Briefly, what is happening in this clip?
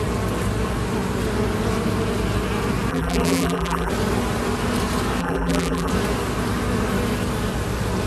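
Honeybees buzzing steadily at a hive entrance: the hum of many bees' wings as foragers fly in and out.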